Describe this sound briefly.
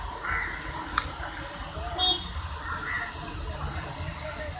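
A few short metallic clicks and knocks of a spline socket and bar working on a Volkswagen Polo 1.2 TDI's crankshaft pulley bolts as they are loosened, over steady workshop background noise with faint voices.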